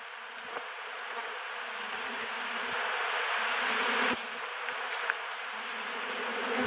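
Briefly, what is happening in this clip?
Mass of honeybees buzzing in a steady dense drone around a honeycomb frame and a beekeeper's bare body.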